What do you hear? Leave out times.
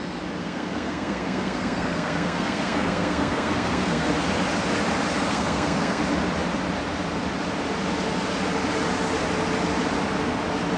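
Shinkansen bullet trains running through a station without stopping.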